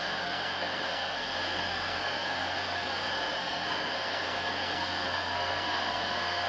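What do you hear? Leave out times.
Diesel train engines running steadily.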